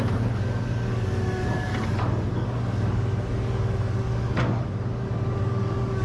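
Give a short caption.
Komatsu PC800-7 hydraulic excavator working: its six-cylinder turbo-diesel engine runs under load with a steady low hum, while the hydraulics whine in tones that come and go as the boom and arm move and the bucket is lowered. A few sharp knocks.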